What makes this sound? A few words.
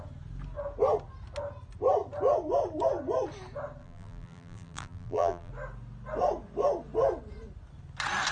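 sewing machine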